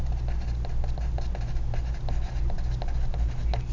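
Pencil writing on lined paper: quick, irregular scratches and taps of the pencil tip as words and numbers are written out, over a steady low hum.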